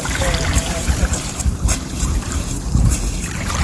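Wind buffeting the phone's microphone in an uneven low rumble, with a few crunches of footsteps on pebbly beach sand.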